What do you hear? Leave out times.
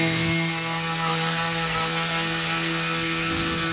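Random orbit sander running on a cured epoxy resin and walnut panel, sanding it smooth: a steady hum with a high hiss that starts at once and dips briefly a couple of times.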